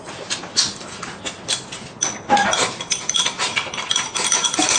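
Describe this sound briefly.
Chopsticks clicking and tapping against a small porcelain rice bowl while someone eats from it: a scattered series of short, light clicks.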